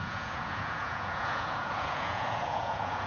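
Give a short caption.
A car passing close on the road.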